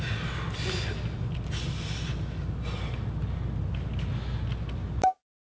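Short, forceful breaths, noisy exhalations and intakes, from bodybuilders tensing into a pose, over a steady low room hum. Near the end a single sharp click, the loudest sound, and then the sound cuts off abruptly to silence.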